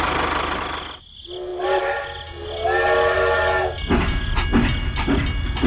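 A low motor hum fades out in the first second, then a steam-train whistle blows two long toots. After that a rhythmic clickety-clack of train wheels on track starts, about three clicks a second, over a low rumble.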